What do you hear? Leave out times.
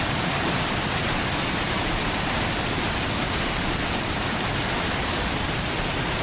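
Loud, steady rush of a waterfall, an even wash of noise from low to high pitches.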